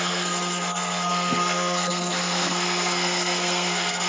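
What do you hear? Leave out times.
A 3040T CNC router's 400 W spindle motor running at full speed under MACH3 control, a steady high whine with a low hum.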